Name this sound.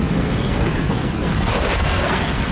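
waves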